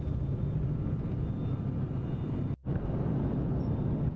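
Steady, loud engine and airflow noise inside a turboprop airliner's cabin in flight, with a momentary dropout about two and a half seconds in.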